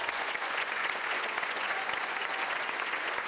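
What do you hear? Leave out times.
Audience applauding.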